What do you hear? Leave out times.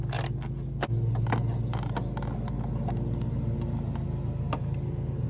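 Hand tools and metal parts clicking, knocking and scraping irregularly as clips and fasteners are worked off a rusty steel truck bumper.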